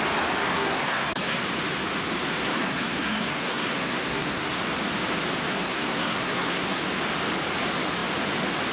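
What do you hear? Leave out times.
A river in spate after heavy rain: swollen floodwater rushing through a stone bridge arch and pouring over a weir, a steady, even rush of water.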